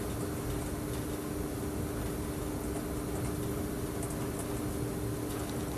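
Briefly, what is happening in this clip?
Electric train running along the line, heard from inside the driver's cab: a steady rushing noise over a low rumble, with a steady low electrical hum throughout.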